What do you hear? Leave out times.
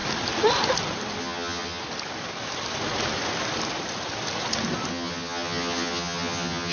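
Steady rain falling on wet concrete pavement and puddles, an even hiss scattered with small sharp ticks.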